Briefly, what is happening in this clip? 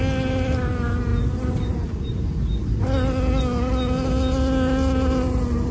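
Honey bee buzzing on the wing, a steady wingbeat hum.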